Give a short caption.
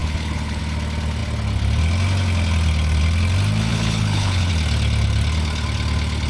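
Six-cylinder Wolseley engine idling while the car is manoeuvred at low speed.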